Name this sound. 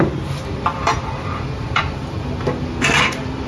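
metal tools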